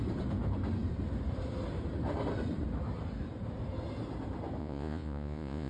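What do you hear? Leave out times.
Double-stack intermodal container cars rolling past at close range.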